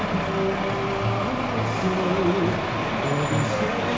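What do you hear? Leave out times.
Fire trucks passing slowly, their engines running.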